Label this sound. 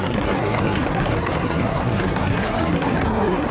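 air blast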